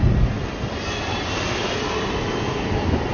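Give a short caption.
Steady vehicle rumble with hiss.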